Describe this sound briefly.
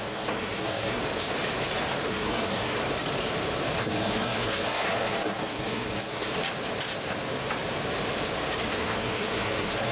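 Automatic open-mouth bagging machine for powder and granules running: a steady dense mechanical clatter and rush.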